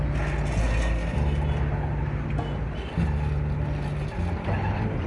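Diesel engine of a palm-oil truck running at low speed as it drives off a barge over steel ramp plates, with occasional short knocks.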